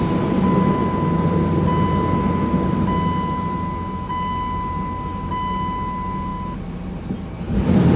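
A 4.7 L V8 in a Dodge Durango idling just after starting, while a dashboard warning chime sounds as a steady beeping tone for about seven seconds and then stops. Near the end a louder rushing noise comes up over the idle.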